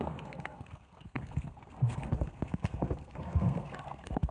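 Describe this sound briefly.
Muffled water sloshing and gurgling as heard by a camera held underwater while snorkelling over a reef, with irregular low swells and many scattered short clicks.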